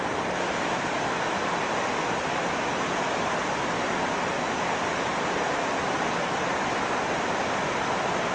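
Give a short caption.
River water pouring through sluice gates, a steady rushing noise.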